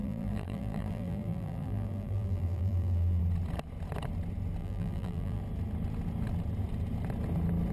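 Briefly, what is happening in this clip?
Motorcycle engine running under changing throttle, its note rising and falling, with wind rushing over the bike.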